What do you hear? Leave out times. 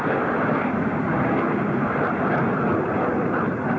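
Steady jet noise from the Red Arrows' BAE Hawk jet trainers with their Adour turbofans flying over in formation. The noise is even and unbroken, with little treble.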